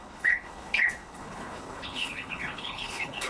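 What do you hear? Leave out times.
Small caged songbirds chirping, with scattered short calls, some of them loud and close.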